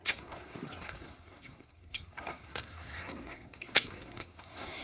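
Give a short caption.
Close-up eating sounds of a shrimp and crab seafood boil: chewing, biting and crunching, with many short clicks and cracks throughout.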